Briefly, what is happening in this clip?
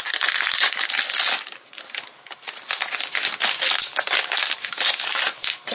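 Foil trading-card pack wrapper crinkling as it is handled and opened.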